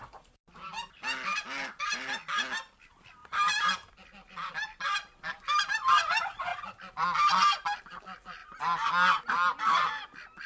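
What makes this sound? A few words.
goose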